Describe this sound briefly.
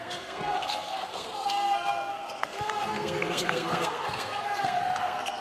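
A basketball bouncing on an indoor court during play, with the sharp strikes of dribbling, under voices that carry on almost throughout in the echoing hall.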